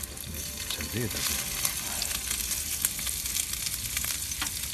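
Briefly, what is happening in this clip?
Food sizzling in a frying pan.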